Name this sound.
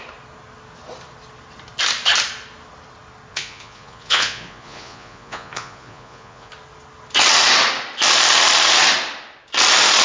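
impact wrench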